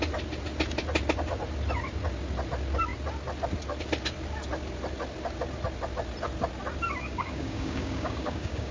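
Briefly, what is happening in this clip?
Scattered clicks and taps of hands handling a rice cooker's plastic body and wiring, over a steady low rumble.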